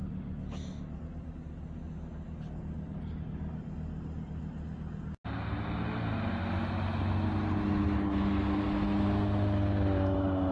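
Sports-car engines: a steady low engine rumble from the parked supercars, then after a cut a red Ferrari's engine pulling away past the camera, its pitch climbing and getting louder to a peak near the end.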